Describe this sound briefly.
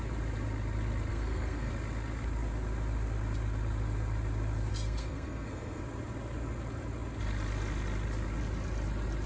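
1981 Massey Ferguson 860 combine's diesel engine running with a steady low rumble as the machine moves over grass.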